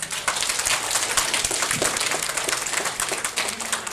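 Audience applauding, many hands clapping at once, starting suddenly and dying down near the end.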